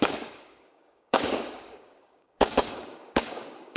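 About seven pistol shots fired at an uneven pace, two of them a quick pair about two and a half seconds in. Each sharp crack trails off in a long echo.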